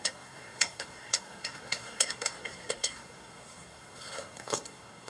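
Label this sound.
metal utensils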